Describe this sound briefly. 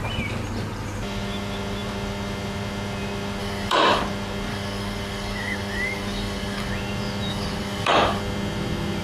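A kitchen knife cutting through a log of chilled, sugar-coated cookie dough and knocking on a wooden cutting board.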